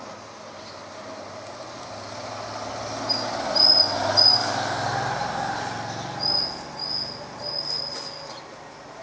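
A motor vehicle driving past, its sound building to a peak about halfway through and then fading. Short high chirps come in two clusters over it, around the peak and again a little later.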